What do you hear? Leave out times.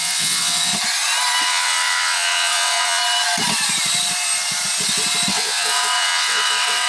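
ECOVACS DEEBOT N7 robot vacuum running, its sound sped up fourfold.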